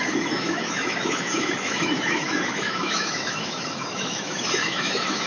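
Steady rush of a fast-flowing river tumbling over rocks: an even hiss with no let-up.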